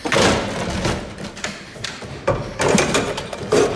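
Rattling and several knocks from glass double doors being worked at their handles and locked shut, over a noisy movie soundtrack.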